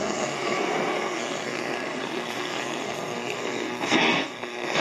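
GE Super Radio 7-2880B just switched on, a steady hiss of AM static from its speaker as the dial is tuned between stations, with two brief louder bursts about four and five seconds in.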